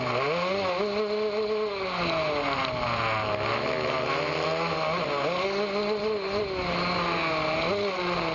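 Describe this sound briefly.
Yamaha YZ125 two-stroke dirt bike engine heard from on the bike. Its pitch repeatedly rises and falls as the rider accelerates, shifts and backs off.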